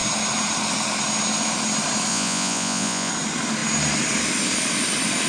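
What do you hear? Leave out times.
Radio-controlled scale model helicopter running, a high whine over a dense rotor noise.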